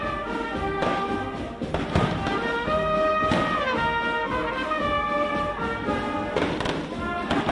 01Ferrel, Portugal. Festa em honra de nossa senhora de Guia. A.Mainenti